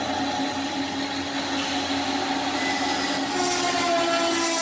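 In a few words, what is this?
crane motor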